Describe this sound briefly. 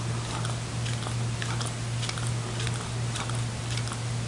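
A greyhound licking frozen dog ice cream out of a paper cup.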